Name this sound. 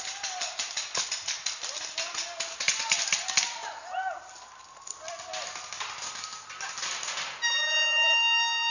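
paintball gun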